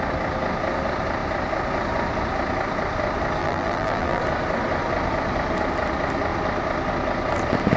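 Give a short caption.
Diesel engine of a mobile crane running steadily as it lowers a suspended tower-crane mast section.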